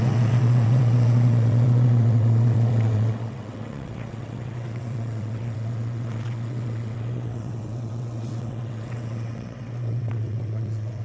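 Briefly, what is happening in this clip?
1990 Toyota 4Runner's stock 3.0-litre 3VZ-E V6 engine crawling the truck over concrete steps.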